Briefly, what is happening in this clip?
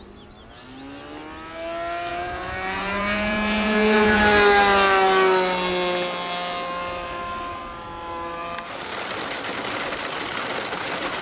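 A radio-controlled Velox model plane's engine passes overhead.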